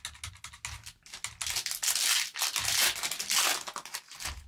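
Trading card pack wrapper crinkling and tearing as it is opened, in several noisy bursts loudest around the middle, amid light clicks from handling.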